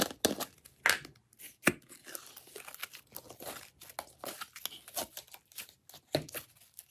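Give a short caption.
Glossy slime being squeezed, stretched and pulled apart by hand, giving sticky crackling and popping clicks.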